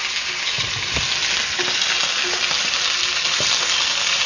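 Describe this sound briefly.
Chicken thighs and finely chopped onions frying in a skillet, a steady sizzle with a few clicks and scrapes of a spatula and tongs against the pan.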